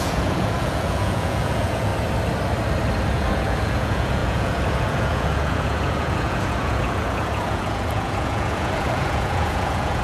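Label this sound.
truck engine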